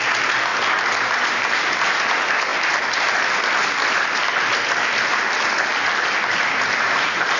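Audience applauding steadily, dying down at the very end.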